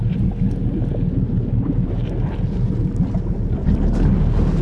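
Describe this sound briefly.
A boat's engine running steadily under heavy wind buffeting on the microphone, with water churning against the hull.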